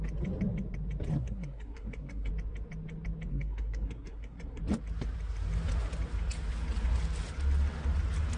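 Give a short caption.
An engine idling steadily, with a fast, even ticking over its low hum.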